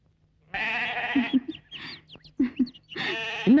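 Goat bleating twice: a wavering call about a second in and another near the end, with short chirping sounds between them.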